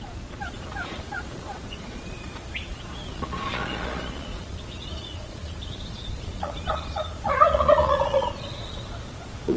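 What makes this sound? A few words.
turkey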